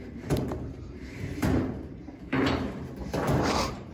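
Four separate sharp knocks a second or so apart, the loudest about halfway through.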